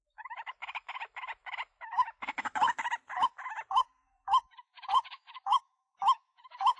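White-breasted waterhen calling: fast runs of harsh, rapidly repeated croaking notes, then from about halfway a steady series of single hooked notes about twice a second.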